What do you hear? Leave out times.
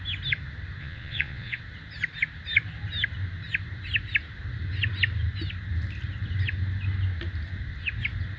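Young Bangkok gamefowl chick peeping over and over.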